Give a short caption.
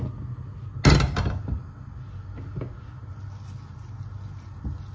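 Kitchen clatter of utensils and cookware.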